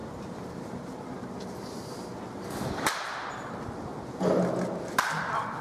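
Two sharp cracks of a baseball bat hitting the ball in batting practice, about two seconds apart, over a steady background noise. A short louder burst of sound comes just before the second crack.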